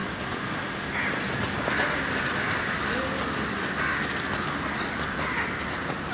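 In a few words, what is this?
bird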